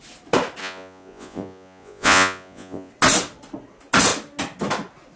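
Pneumatic nail gun firing three times, about a second apart, each shot a loud sharp crack as it drives a nail into a pine block. Lighter knocks and clicks of the wooden pieces being handled come before and after the shots.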